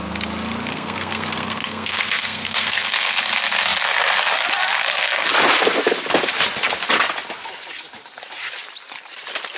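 Snapping and crackling of branches and foliage, a dense run of sharp cracks that builds about two seconds in and dies away after about seven, after a faint engine note falling away at the start.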